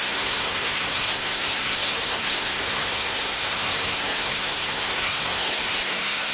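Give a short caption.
Loud, steady static hiss with nothing else in it, the noise of a corrupted digital recording.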